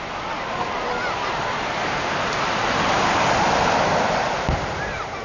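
Surf washing onto the beach, swelling and then fading, with a single firework shell bursting in one sharp bang near the end, its sound arriving seconds after the flash. A few faint voices call out.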